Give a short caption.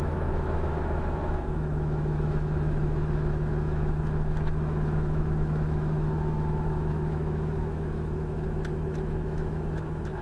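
Car engine and road noise heard from inside the cabin through a dash cam's built-in microphone while driving.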